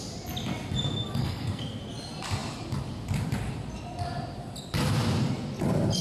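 Indoor volleyball rally on a hardwood court: sharp smacks of the ball being hit, the loudest near the end, with short high shoe squeaks in between, echoing in a large sports hall.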